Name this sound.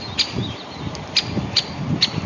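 woodpecker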